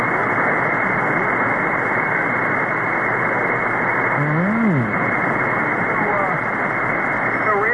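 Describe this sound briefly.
SDRplay RSPduo receiver tuned to the 160-metre ham band at 1.930 MHz, giving loud, steady static hiss through a narrow voice filter.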